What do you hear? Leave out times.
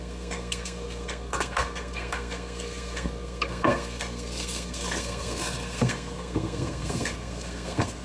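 A metal spoon scraping and clinking against a disposable aluminium foil pan as shredded chicken is spread over a lasagna layer, in scattered separate strokes, with a faint steady hum underneath.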